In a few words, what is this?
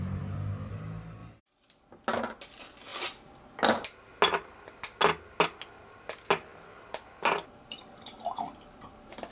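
pouring milk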